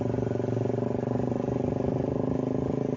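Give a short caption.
Scooter engine running steadily while the scooter is ridden.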